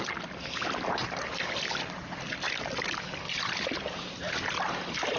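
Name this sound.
footsteps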